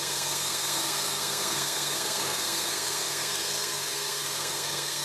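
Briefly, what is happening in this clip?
2x42 belt grinder running, its abrasive belt grinding a flat metal bar held on the work rest: a steady hiss of belt on metal over the motor's hum, swelling slightly now and then.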